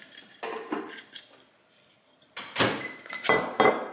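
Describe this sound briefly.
Dishes and food containers being handled at a meal: a series of separate clattering knocks and scrapes.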